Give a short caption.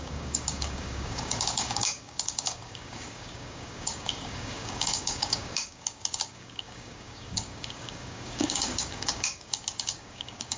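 Irregular groups of small, sharp metal clicks from the Kodak Retina IIa's top-plate mechanism as the film-advance wheel and shutter release are worked by hand.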